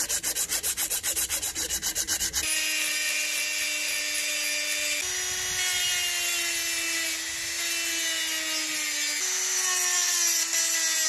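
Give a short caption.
High-speed rotary tool with a sanding drum grinding down welds on the cutter's metal blade, its whine dropping in pitch under load.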